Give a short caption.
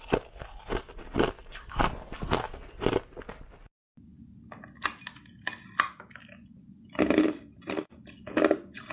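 Close-miked biting and chewing of hard clear ice.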